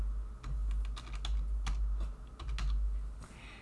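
Typing on a computer keyboard: irregular keystroke clicks, a few at a time with short pauses, over a steady low hum.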